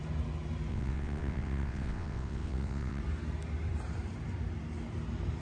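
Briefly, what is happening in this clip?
An engine idling steadily: a low, even rumble that holds one speed without revving.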